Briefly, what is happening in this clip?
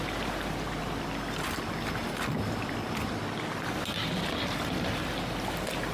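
Banana fritters deep-frying in hot oil in a metal wok, a steady sizzle. Scattered clinks and scrapes come from a steel slotted ladle against the wok as the fritters are turned and lifted out.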